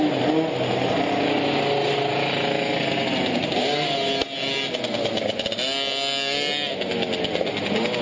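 Several small two-stroke minimoto (pocket bike) engines idling and blipping their throttles at once, their overlapping pitches wavering up and down. A sharp knock comes about four and a half seconds in, and about six seconds in one engine is revved up and back down.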